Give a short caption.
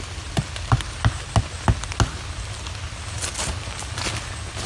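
Wooden mallet knocking tent stakes into the ground to pitch a canvas tarp: a few single knocks.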